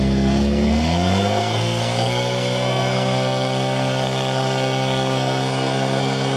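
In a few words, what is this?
fire pump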